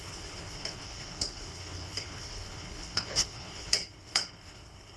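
Metal tongs clicking against a steel wok while pork slices are turned in the pan: six sharp clinks about half a second to a second apart, the loudest pair near the end, over a faint steady high hiss.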